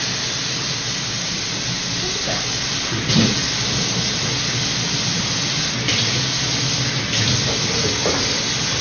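Pull-down kitchen faucet sprayer running a steady spray of warm water over a newborn's head into the sink, with a few brief dips in the flow.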